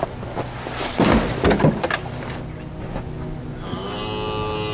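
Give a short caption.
A few loud knocks.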